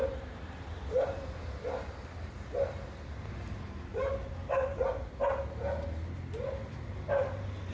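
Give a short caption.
A dog barking: over a dozen short, sharp barks in irregular clusters, over a steady low hum.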